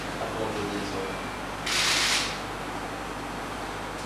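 Sound from amateur video footage played in the room: faint, distant voices, then a short, sharp burst of hiss about two seconds in.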